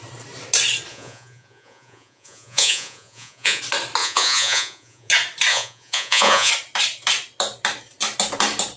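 A metal utensil clinking and scraping against cookware as instant pancit canton noodles are stirred. The strokes come quick and irregular, sparse at first and busiest past the middle.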